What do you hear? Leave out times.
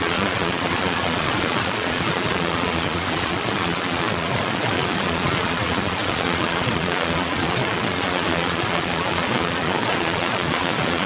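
Loud, steady machinery din of a textile mill: an even hiss-like noise that does not change, with no separate knocks or beats standing out.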